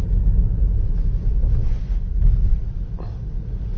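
Low, steady road rumble inside the cabin of a Tesla Model 3 rolling slowly along a village street. It is an electric car, so no engine is heard, only the tyres and road noise.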